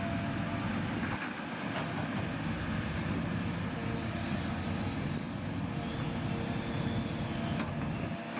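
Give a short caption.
Diesel engine and hydraulics of a Hitachi Zaxis 350H excavator running steadily while it loads soil into a dump truck.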